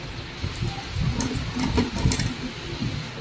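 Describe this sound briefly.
Soft, irregular handling noises of pliers, a utility knife and insulated copper wire as insulation is stripped from the wire.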